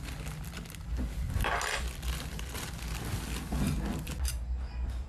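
Small metal rotisserie fittings clinking inside a plastic bag as it is handled, with a louder metallic clatter about one and a half seconds in.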